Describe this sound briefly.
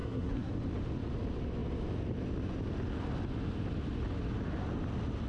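Motorcycle riding at a steady cruising speed: the engine running evenly under a heavy rush of wind on the microphone.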